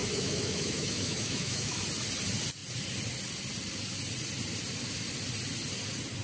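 Steady hiss of workshop machinery, broken by a sudden brief drop about two and a half seconds in.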